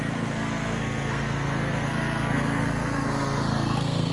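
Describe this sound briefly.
Jacobsen Greensmower 22 walk-behind reel mower running steadily while mowing grass.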